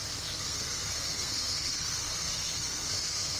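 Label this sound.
insects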